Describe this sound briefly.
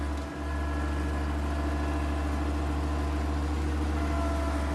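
Small front-loader tractor's engine running steadily as the tractor is driven along.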